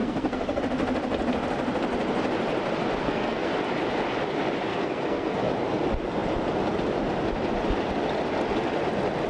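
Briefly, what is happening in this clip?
Narrow-gauge steam train passing close: a long rake of slate wagons rattling and clattering over the rails.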